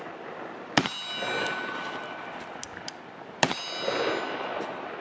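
Two rifle shots, about 1 second and 3.3 seconds in, each followed by the ringing of a steel target being hit.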